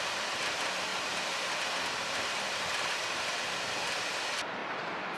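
Steady, even outdoor hiss with no distinct events, which cuts abruptly about four and a half seconds in to a quieter street background.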